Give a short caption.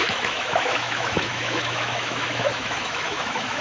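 Shallow creek trickling over rocks.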